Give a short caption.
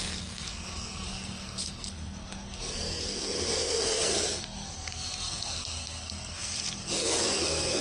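A cobra hissing in long breaths.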